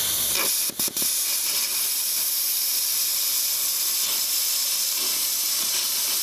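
Plasma cutter hissing steadily as it cuts through a rusted steel truck frame rail, with two brief breaks a little over half a second in.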